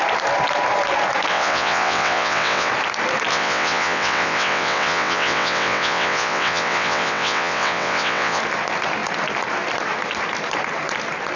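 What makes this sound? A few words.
applause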